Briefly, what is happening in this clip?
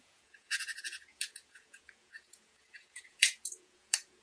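Handling noise from a black 3D-printed plastic box and a 2 mm foam rubber sheet being fitted into it. Scattered short rustles, scrapes and plastic clicks.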